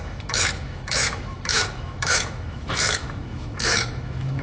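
Ratchet wrench working the nut down on a semi-truck spring brake chamber's caging bolt: a short rasp of the ratchet on each stroke, about eight strokes, a little under two a second. Tightening the caging bolt manually compresses the parking-brake spring.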